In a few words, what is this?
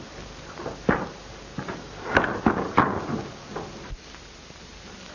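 film soundtrack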